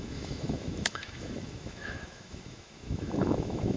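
Wind buffeting the microphone, with a sharp click about a second in and a louder gust near the end.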